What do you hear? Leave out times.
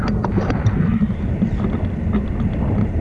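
Flight wind buffeting the microphone of a pole-mounted camera during a tandem paraglider flight, a steady low rumble with scattered sharp clicks and taps.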